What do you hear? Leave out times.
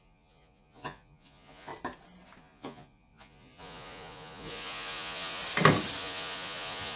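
A few faint clicks of a spoon against a glass bowl as chopped tomato and sauce are stirred.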